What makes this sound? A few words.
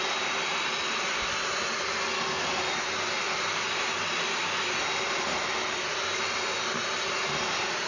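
hand mixer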